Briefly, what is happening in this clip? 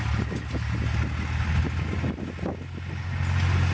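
Ursus C-360 3P tractor's three-cylinder diesel engine running steadily as it pulls a hay rake, a low drone whose note shifts a couple of times as the tractor passes.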